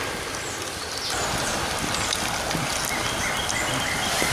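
Pot of seasoned water boiling over a campfire with crawfish in it, stirred with a wooden spoon: a steady bubbling hiss, with a few sharp clicks.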